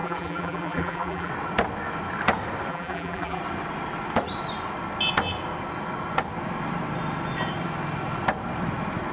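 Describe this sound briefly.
A knife chopping fried chicken pieces on a cutting board.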